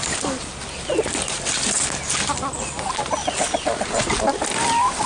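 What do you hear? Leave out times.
Chickens clucking in short pitched calls, over the crunch of footsteps on dry leaves and soil.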